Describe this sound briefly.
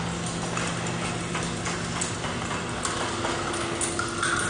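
Plastic balls clicking and clattering irregularly as they run through a giant K'NEX ball contraption, over the steady hum of its machinery.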